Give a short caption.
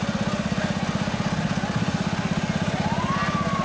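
An engine running steadily with a fast, even pulse as parade vehicles crawl past.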